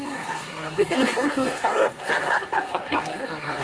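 Several people chattering at once, voices overlapping without one clear speaker.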